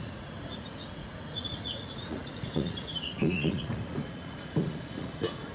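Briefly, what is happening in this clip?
Coach wheels of a moving passenger train, heard from the coach door, squealing and clattering over rail joints and points as the train pulls out.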